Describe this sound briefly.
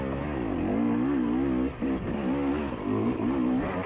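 Husqvarna TE300i two-stroke single-cylinder enduro engine, revving up and down over and over under short blips of throttle.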